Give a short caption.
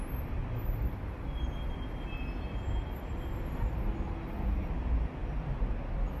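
City street traffic noise, a steady low rumble of vehicles.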